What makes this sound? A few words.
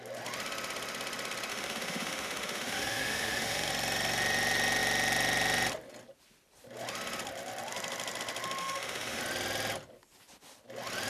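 sewing machine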